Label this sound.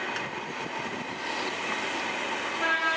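train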